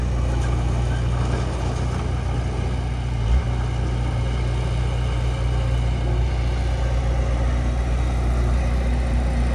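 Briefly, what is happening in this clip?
Diesel engine of heavy earthmoving equipment running steadily.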